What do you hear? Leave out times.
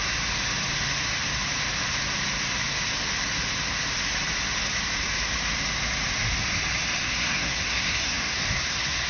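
Small waterfalls and cascades splashing over rocks into a pool: a steady rush of falling water.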